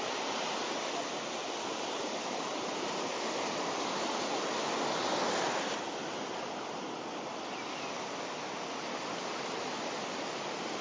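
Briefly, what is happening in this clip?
Ocean surf washing onto a beach.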